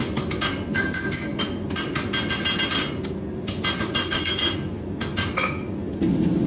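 Hand hammer striking a hot steel knife blade on an anvil, in quick runs of blows with a bright metallic ring, broken by two short pauses. Near the end the blows stop and a steady low rumble takes over.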